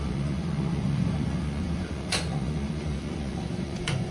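A steady low hum with two sharp metallic clicks, about two seconds apart: a spoon tapping the steel idli plate as batter is spooned into the moulds.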